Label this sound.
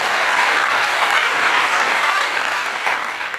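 applause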